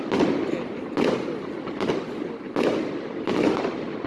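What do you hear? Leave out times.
Fireworks display.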